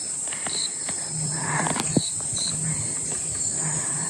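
Steady high-pitched buzzing of insects in the forest, with a few short chirps over it and a couple of sharp clicks about two seconds in.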